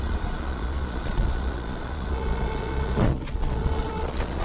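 Steady low rumble of a car driving, heard from inside the cabin. A steady tone sounds for about two seconds in the second half, and partway through it comes one loud, sharp thump.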